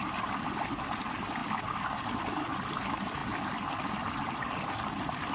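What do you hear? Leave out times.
Small stream spilling over rocks in a short cascade: a steady rush of falling water.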